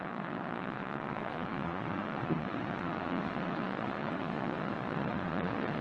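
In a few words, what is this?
traffic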